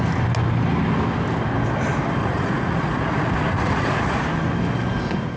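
Outdoor ambience: a steady low engine hum with wind noise on the microphone and a few faint clicks, fading out near the end.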